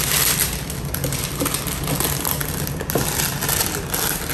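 Clear plastic shrink wrap crinkling and crackling in irregular bursts as it is pulled and peeled off a smartphone's retail box, a tight double layer of wrap that is slow to come off.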